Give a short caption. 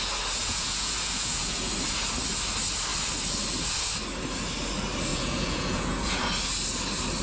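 Oxy-fuel cutting torch running steadily, a continuous hissing roar as it cuts scrap metal.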